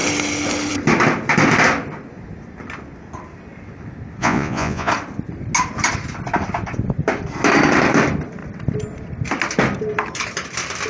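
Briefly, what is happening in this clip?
Stud welding gun firing a headed steel shear connector stud onto steel decking.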